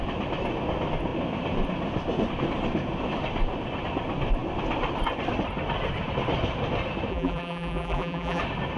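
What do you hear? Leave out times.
Deccan Queen passenger coach running along the track, heard from its open doorway: a steady rumble with the wheels clattering over rail joints and sharp clicks now and then.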